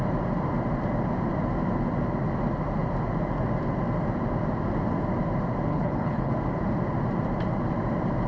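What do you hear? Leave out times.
Steady cabin noise inside a Boeing 767-400ER airliner: engine and airflow rumble with a faint constant high tone, unchanging throughout.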